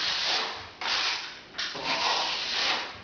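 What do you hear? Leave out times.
Plastering trowel scraping wet plaster across a ceiling and against the hawk in repeated strokes, some short and some longer sweeps. It is skimming a low spot over a plaster-drywall join and feathering the edges out.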